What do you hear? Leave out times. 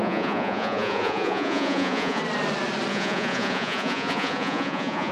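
Grumman F8F Bearcat's Pratt & Whitney R-2800 radial engine and propeller in a fast flyby.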